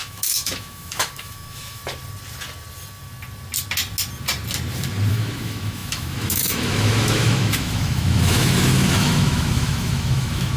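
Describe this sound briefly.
Hands-on work on a bicycle's rear wheel in a repair stand: scattered clicks and the ratcheting of the rear hub's freewheel.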